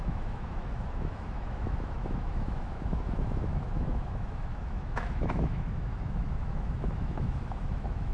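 Wind buffeting the microphone over a steady deep rumble, with a brief sharp sound about halfway through.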